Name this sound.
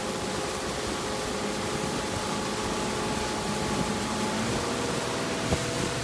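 outboard motor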